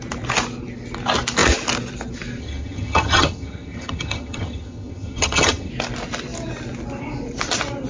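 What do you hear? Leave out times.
Clear tape being pressed onto a scratched CD and ripped off again and again, peeling away the disc's foil layer: short irregular ripping and crinkling sounds with a few sharp clicks.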